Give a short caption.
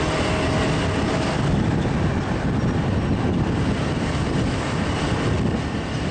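A vehicle's engine running while driving along a street, with wind and road noise over the microphone.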